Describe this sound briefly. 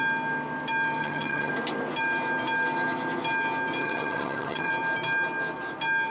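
Class 754 diesel locomotives approaching in the distance: a steady low engine hum.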